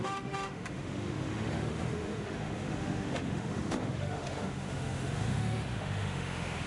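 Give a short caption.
Engines of police motorcycles and vans running in city street traffic, a steady low rumble throughout.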